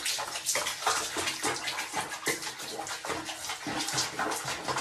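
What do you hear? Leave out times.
Water sloshing and splashing in a washbasin of soapy water as a cat is bathed in it.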